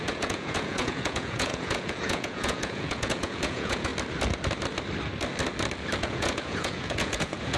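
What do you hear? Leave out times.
Aerial fireworks shells bursting in rapid succession.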